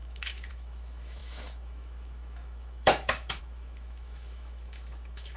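Tableware clinking and knocking: scattered light clicks, with three sharp knocks in quick succession about two and a half seconds in, over a steady low electrical hum.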